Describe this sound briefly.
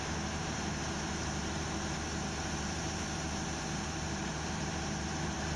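Diesel locomotive idling steadily, a low engine drone with several steady tones, beside the coupling being worked.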